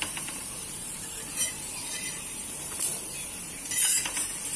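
Steel spatula scraping and clicking against a tawa a few times while a stuffed besan cheela is folded, the loudest scrape about four seconds in, over a faint steady sizzle from the griddle.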